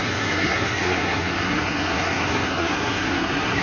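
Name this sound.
vehicle engine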